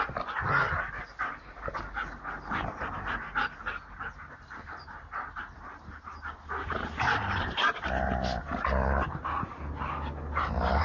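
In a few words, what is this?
dog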